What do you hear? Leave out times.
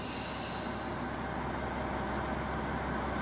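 KiHa 40 diesel railcar rolling in and braking to a stop, with three bouts of high squealing from the wheels and brakes. After it stops, its diesel engine settles into a steady low idle.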